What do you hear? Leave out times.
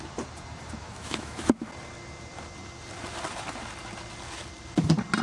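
Napa cabbages being split with a cleaver on a wooden chopping board and pulled apart by hand: scattered sharp knocks and a crisp leafy crackle.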